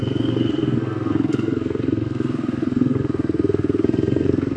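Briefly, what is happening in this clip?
Quad bike (ATV) engine running steadily on an off-road ride, its pitch wandering a little with the throttle.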